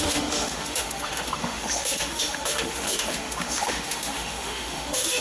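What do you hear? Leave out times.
A metal spoon stirring a thick, simmering coconut-milk and pork stew in a pan.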